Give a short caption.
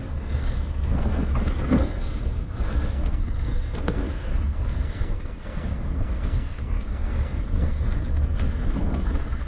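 Wind buffeting a camera microphone on a moving mountain bike, a steady low rumble, with frequent short rattles and knocks from riding over rough trail.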